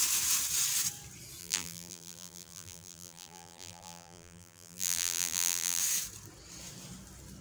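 A plastic scoop rustling and scraping in a plastic bag of powdered sodium bicarbonate, in two hissy bursts, one ending about a second in and one about five seconds in, with a single sharp click between them.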